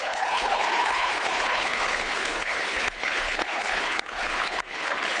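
Applause from a large seated audience of delegates, starting as the speech ends and running on steadily.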